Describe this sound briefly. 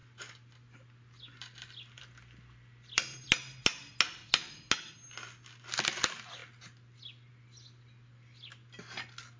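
Hammer blows knocking out an old basement window frame: runs of quick, sharp strikes with pauses between.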